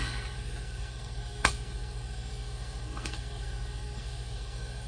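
Compressed-air tool with a fine Scotch-Brite Roloc disc spinning down after the trigger is released, its pitch falling quickly. A sharp click follows about one and a half seconds in and a fainter one about three seconds in, over a steady low hum.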